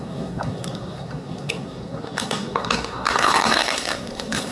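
A bite into crusty toasted garlic bread: a run of crisp crunches starting about two and a half seconds in, densest a second later, then chewing.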